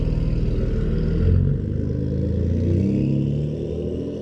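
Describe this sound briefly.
Ford F-150's 3.5-litre twin-turbo EcoBoost V6 running through an aftermarket exhaust, revved up and down a few times.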